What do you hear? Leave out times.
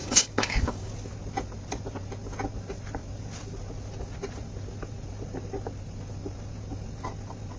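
Kitchen work at a frying pan on a gas hob: scattered knocks and clicks of utensils and pan, a few short bursts of hiss, and a steady low hum underneath.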